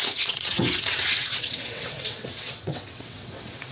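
Cellophane wrapper being torn open and crinkled off a deck of playing cards. It is loudest in the first second and dies away by about three seconds in.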